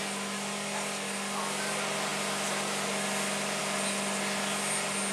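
Megabot Mk.III's LS3 Corvette V8 engine running with its hydraulic pumps in gear at pressure: a steady hum at one pitch over a loud, even rush of machine noise.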